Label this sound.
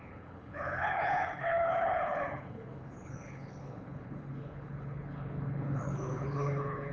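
rooster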